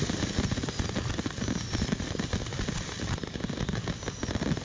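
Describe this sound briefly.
Dense, continuous barrage of fireworks.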